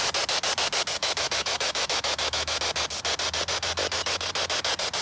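A steady hiss of static chopped into rapid, even pulses, about nine a second, over a low hum.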